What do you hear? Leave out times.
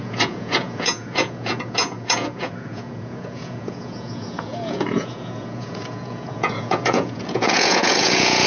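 Metal clinks and knocks as a mower blade is handled and fitted onto the deck spindle.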